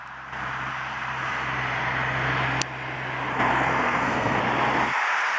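Aircraft tug towing an Airbus A340-600: a steady low engine hum under a constant rushing noise, with a sharp click about three seconds in. The hum cuts off suddenly about five seconds in, leaving the rushing noise.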